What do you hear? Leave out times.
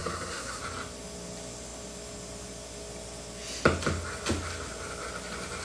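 Metal spoon stirring a flour-and-water poolish in a small ceramic bowl.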